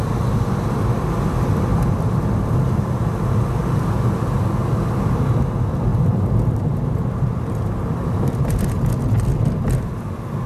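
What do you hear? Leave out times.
Car pulling away from a standstill and driving on.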